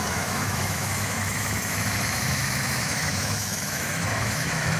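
Engines of several demolition derby cars running loudly together, a steady low rumble.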